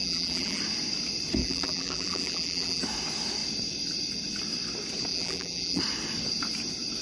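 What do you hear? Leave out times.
Steady, high chorus of night insects, crickets, singing without a break.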